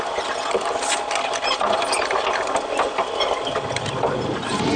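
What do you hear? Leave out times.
Electrical tape being pulled off the roll and wrapped over wire joints, with irregular small clicks and rustling as the wires are handled.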